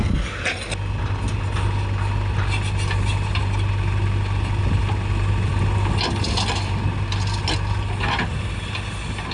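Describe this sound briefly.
Diesel engines of a JCB 3DX backhoe loader and a Mahindra 475 DI tractor running with a steady low drone. Scattered knocks and clatter come from the backhoe bucket digging and dumping earth into the tractor's trolley.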